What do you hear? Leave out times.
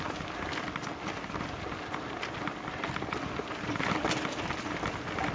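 Mountain bike riding down a dirt singletrack: a steady rolling noise from the tyres on dirt and dry leaves.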